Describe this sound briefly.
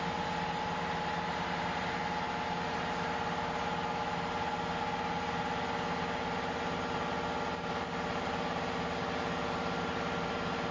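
Walter GK 880-5.5/500 P piston air compressor switched on at its pressure switch and running steadily as it pumps up its tank, an even mechanical hum with a constant pitch.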